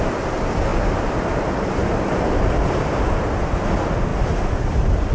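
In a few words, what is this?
ocean surf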